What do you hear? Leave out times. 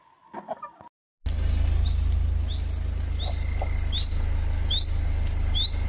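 Roosters clucking and crowing in irregular bursts.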